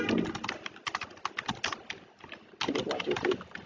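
Computer keyboard typing: a quick, uneven run of key clicks. Brief faint voice-like sounds come in just after the start and again about three seconds in.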